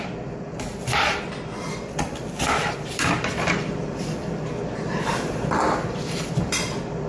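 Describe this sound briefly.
Kitchen knife slicing an onion.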